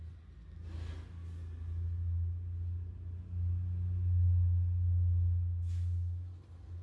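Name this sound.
rumble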